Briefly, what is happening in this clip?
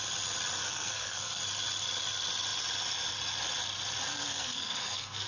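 Wood lathe running with a steady hum while a hand-held turning chisel scrapes and cuts the spinning wood. The scraping swells and fades as the tool is worked along the piece, breaking off briefly a few times.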